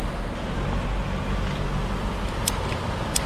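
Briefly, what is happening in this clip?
Street traffic.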